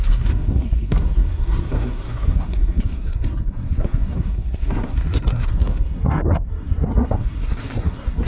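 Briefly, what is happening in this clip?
Full-suspension mountain bike riding fast down a rocky dirt trail, heard from a chin-mounted camera. There is a steady rush of wind and tyre noise with a low rumble, and frequent knocks and rattles as the bike rolls over rocks.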